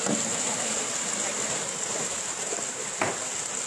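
Piranhas thrashing at the surface in a feeding frenzy, the water churning and splashing, with one sudden sharper hit about three seconds in, over a steady high-pitched hiss.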